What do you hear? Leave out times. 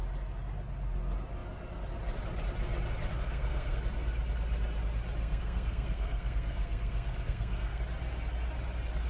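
A heavy vehicle's engine running steadily, heard from inside its cab while driving.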